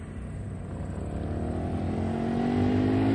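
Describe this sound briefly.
Motor scooter approaching along the road, its engine growing steadily louder and rising slightly in pitch as it nears.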